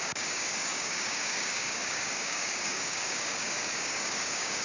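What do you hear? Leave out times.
Floodwater of the Kennebec River rushing as churning whitewater: a steady, even rush of water that holds without a break.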